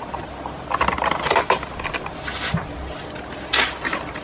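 Cardboard box being handled and turned over in the hands: a few short rustles and scrapes, the sharpest about one and a half seconds in, with more near the end.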